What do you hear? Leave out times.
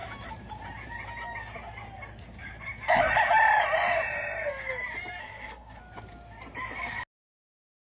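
Gamefowl roosters crowing again and again, several long, loud crows with clucking between them.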